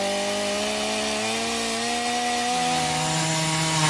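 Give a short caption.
Miniature circular saw blade on a toy tractor spinning with a motor whine and cutting through thin dry sticks; the whine shifts and glides in pitch as the blade bites into the wood.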